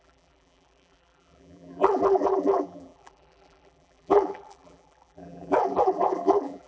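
Labrador barking in defence of its territory: a quick run of barks about one and a half seconds in, a single bark midway, then another run of barks near the end.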